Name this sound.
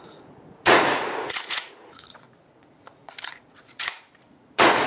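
shotgun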